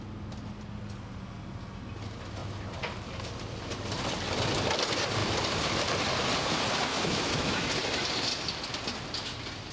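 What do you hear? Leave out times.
A multi-storey concrete tower collapsing during demolition.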